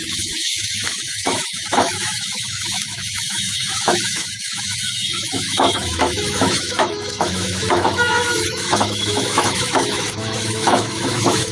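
Onions and spices sizzling in hot oil in a kadhai as a spatula stirs them, with a steady frying hiss and scattered clicks and scrapes of the spatula against the pan, more frequent in the second half.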